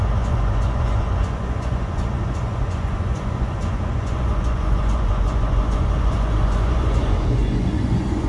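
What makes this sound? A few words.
train engine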